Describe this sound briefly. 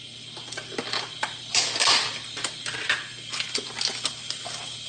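Scattered knocks and clatter of pots and utensils being handled at a kitchen counter.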